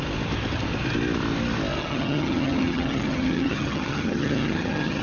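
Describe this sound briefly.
Dirt bike engine running under load, revving up and down with the throttle as it rides a twisting trail.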